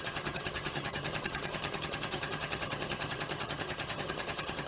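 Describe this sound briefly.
Small tea-light-fired model Stirling hot-air engine running at a steady speed, its linkages and flywheel making a rapid, even clatter of mechanical ticks.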